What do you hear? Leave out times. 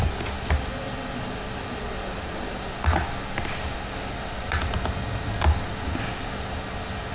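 Computer keyboard typing.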